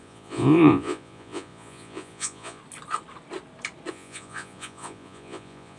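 A man chewing a mouthful of kimchi (fermented napa cabbage) close to the microphone, with short wet smacking clicks every third to half second. A brief voiced 'mm'-like sound comes about a second in.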